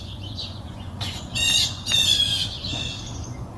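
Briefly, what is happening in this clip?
Birds calling.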